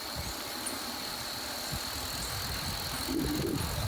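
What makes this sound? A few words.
water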